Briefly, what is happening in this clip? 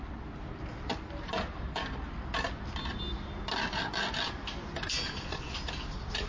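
Construction work on a building site: irregular knocks, clinks and scraping of tools and materials over a low rumble.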